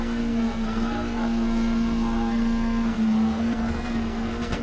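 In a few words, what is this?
car engine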